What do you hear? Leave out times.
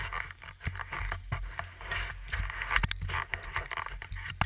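Handling noise from an action camera being fitted to a helmet: rustling and scraping with many sharp knocks, over a low rumble.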